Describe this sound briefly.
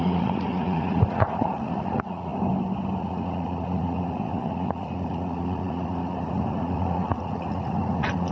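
A motor running with a steady low hum, with a few faint ticks.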